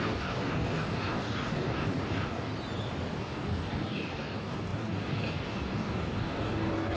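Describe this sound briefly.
Ocean surf washing steadily.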